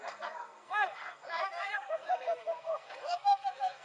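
Several people's voices talking and calling out over one another outdoors, in short overlapping bursts.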